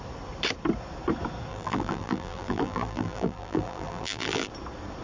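Irregular series of knocks and taps of goat hooves on a wooden play platform, the loudest about three seconds in, with two short rustling bursts, one about half a second in and one near the end.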